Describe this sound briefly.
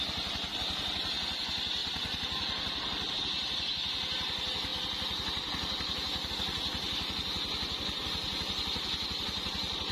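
Horizontal single-cylinder stationary diesel engine running steadily, driving an 85 cm circular saw blade.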